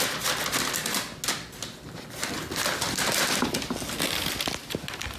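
Long-bladed kitchen knife cutting a cross into soft soda bread dough, the blade pressing through to the parchment-lined baking sheet: irregular clicks and scrapes with paper rustling.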